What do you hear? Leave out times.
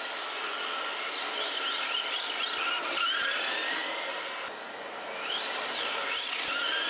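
HPI E10 radio-controlled drift car's 19-turn electric motor whining, rising and falling in pitch with the throttle, while its tyres squeal and scrub on the pavement as it slides.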